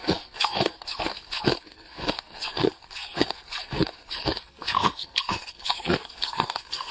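Biting and chewing red-coloured ice frozen in a plastic ice-cube bag: a quick run of loud, sharp crunches, about two or three a second.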